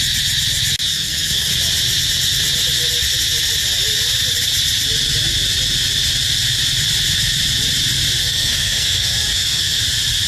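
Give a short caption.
Steady, high-pitched chorus of insects, with a low rumble underneath.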